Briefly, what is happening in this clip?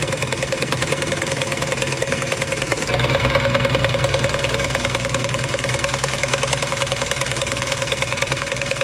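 Wilesco D145 toy live-steam engine running steadily, driving its line shaft and belt-driven workshop models, with a fast, even mechanical clatter.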